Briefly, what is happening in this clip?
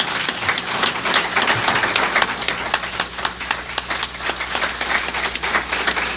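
An audience clapping.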